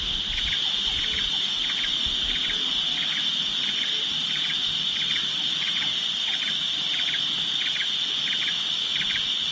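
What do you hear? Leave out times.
Insects calling: a steady high-pitched trill.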